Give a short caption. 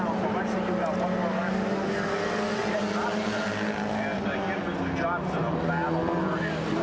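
Hornet-class dirt-track cars racing on the oval. Their small engines rev up and down continuously as they lap, with several engine pitches overlapping.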